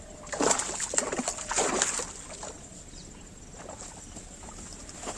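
Brief rustling and scuffing handling sounds in the first two seconds or so, as the angler works with his fishing tackle, then quiet outdoor ambience.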